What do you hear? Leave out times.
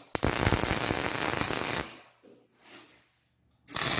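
MIG welder tacking heavy-wall steel pipe to a steel plate.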